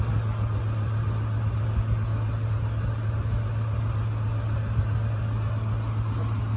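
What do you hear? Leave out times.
Steady low hum of a running engine, with a faint even hiss above it.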